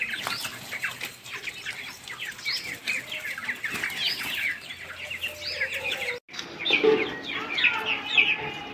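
A flock of desi pullets clucking and cheeping: many short, high, overlapping calls. After a brief break about two-thirds of the way through, the calls come louder, with some lower clucks.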